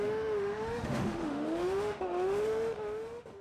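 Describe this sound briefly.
Cadillac CTS-V's V8 revving hard through a burnout, its pitch climbing and falling as the rear tyres spin and squeal.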